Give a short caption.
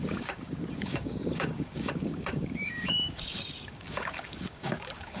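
A knife knocks sharply on a wooden cutting board about a dozen times as tomatoes are sliced.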